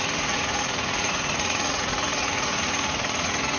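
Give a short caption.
Jackhammer running steadily as it breaks up floor tiles and the mortar bed beneath them.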